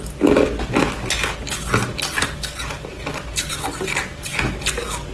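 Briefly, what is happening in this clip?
Hard clear ice being bitten and chewed, a dense run of sharp cracks and crunches that comes in several louder bouts.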